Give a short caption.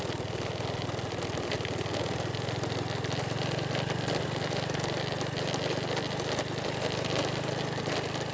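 Motorcycle engine running steadily at low speed on a rough stony dirt track, with scattered knocks and rattles as the bike jolts over the stones.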